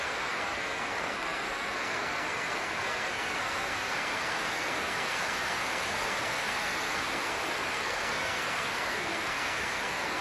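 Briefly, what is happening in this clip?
Loud, steady rush of wind and motor noise on the onboard action camera's microphone of a Mini Talon RC plane in flight, with no pitch changes.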